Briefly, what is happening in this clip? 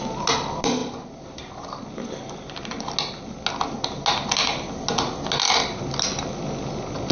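Plastic Lego bricks clicking and snapping as they are pressed and fitted onto a small model: a dozen or so sharp, irregular clicks.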